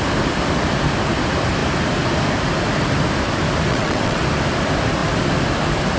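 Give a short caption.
Large waterfall: falling water making a steady, unbroken rush with no pauses or changes.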